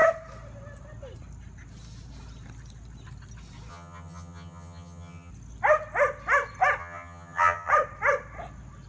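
A single drawn-out call about a third of half a second in, then two quick series of short, evenly spaced calls, four and then three, about four a second, from a dog or crows.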